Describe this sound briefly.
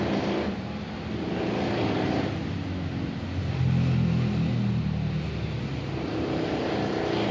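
Motor vehicle noise: a steady low rumble that swells and fades several times as vehicles go by.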